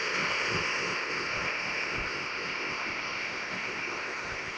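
Steady steam hiss from the sound module of a gauge 1 model of DB class 44 steam locomotive 044 404-2, running light without a train, with a low rumble underneath.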